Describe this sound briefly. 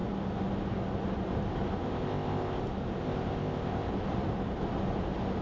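Steady cabin noise of a car driving at motorway speed.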